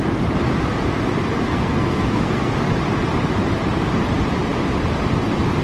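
Breaking ocean surf: a steady, even wash of noise with no breaks or distinct crashes.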